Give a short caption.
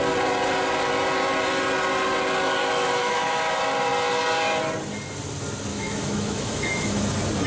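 CSX freight locomotive's air horn sounding the grade-crossing signal: two long blasts, a short one and a final long one, over the rumble of the approaching train.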